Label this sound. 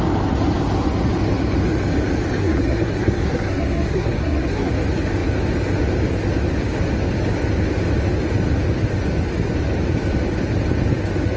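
diesel locomotive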